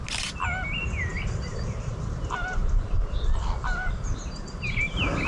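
Goose-like honking calls of large wading birds: three short honks with a few higher gliding calls near the start and end, over a low steady rumble.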